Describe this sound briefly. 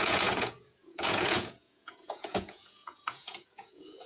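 Sewing machine stitching lace trim onto fabric.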